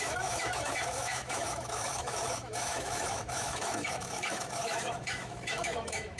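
Chain hoist rattling and clicking in quick, irregular strokes while it holds a hanging truck engine and gearbox, over a steady hum.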